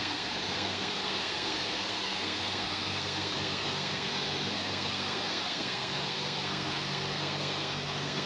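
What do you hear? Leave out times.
Touchless car wash's high-pressure water jets spraying a car, a loud steady hiss.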